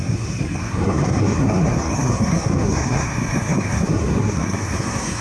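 Twin-engine propeller airplane running on the runway: a steady engine drone with a high whine over it, with no let-up.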